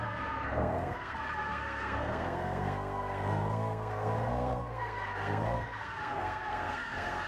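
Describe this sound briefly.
BMW E92 M3's V8 engine revving up and down under throttle, heard from inside the cabin, with a steady tyre squeal as the car drifts.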